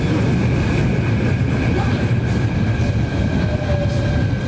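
Seoul Subway Line 7 electric train running past at close range: a loud, steady rumble of wheels on rail with two thin, steady high-pitched whines over it.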